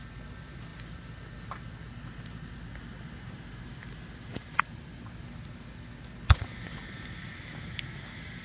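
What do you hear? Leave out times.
A few scattered footsteps and taps from someone walking on pavement.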